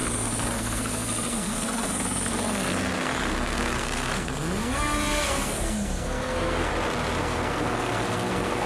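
Turbocharged Honda Civic drag-race engines running and revving, with a sweep up and back down in pitch about four and a half seconds in and a high whine that stops about two and a half seconds in.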